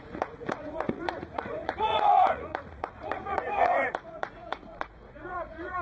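Hands clapping in a steady rhythm, about three claps a second, stopping about five seconds in. Loud shouting voices break in around two seconds and again around four seconds.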